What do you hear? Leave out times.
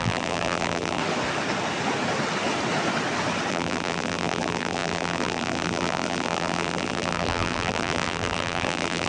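Fast mountain river rushing through white-water rapids, a steady noise of churning water.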